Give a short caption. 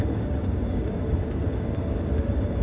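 Steady low road and engine rumble of a car driving at highway speed, heard inside the cabin.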